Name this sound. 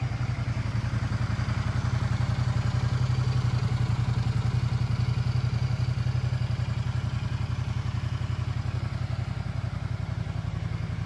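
motorcycle engine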